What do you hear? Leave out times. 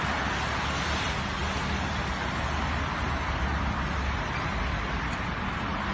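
Steady outdoor city background noise with a low rumble of road traffic.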